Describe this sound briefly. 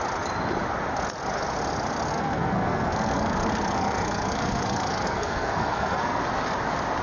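Steady wind and rolling noise from riding a bicycle in a large group of cyclists along a city street.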